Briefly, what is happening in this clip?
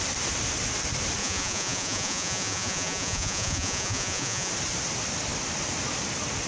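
Steady outdoor background hiss with a constant high whine on top, even throughout, with no distinct scratches or calls standing out.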